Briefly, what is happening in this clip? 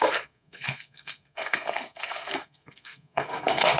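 A cardboard box of trading cards being torn open and emptied by hand.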